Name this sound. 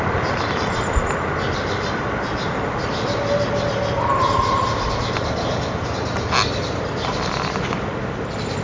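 ambience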